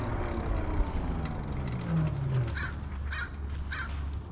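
Electric bike motor whine falling steadily in pitch as the bike slows at a stop sign, over wind rumble on the microphone. About three seconds in, a crow caws three times.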